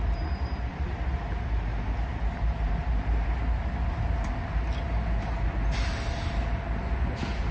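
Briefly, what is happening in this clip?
City street traffic: a steady low rumble with a held hum, a brief hiss.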